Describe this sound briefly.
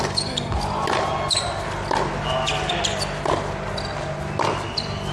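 Tennis serve and baseline rally on a hard court.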